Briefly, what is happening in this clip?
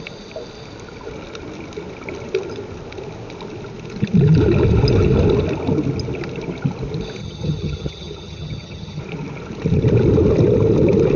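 A scuba diver breathing through a regulator, heard underwater.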